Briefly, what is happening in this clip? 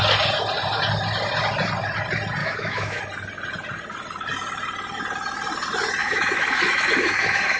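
Rice thresher running, driven by its small stationary engine.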